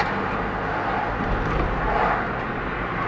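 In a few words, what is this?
car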